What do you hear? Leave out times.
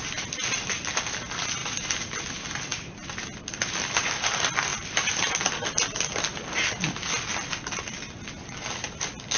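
Plastic packaging of a diamond-painting kit, small bags of drills, rustling and crinkling in irregular spells as it is handled and packed away.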